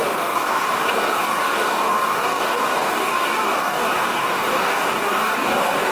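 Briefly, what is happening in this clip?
Model train running along the track: a steady whir of the locomotive's motor and wheels on the rails, with a few faint clicks.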